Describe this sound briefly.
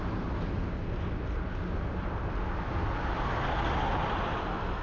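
Wind buffeting a bicycle-mounted GoPro's microphone while riding, a steady low rumble.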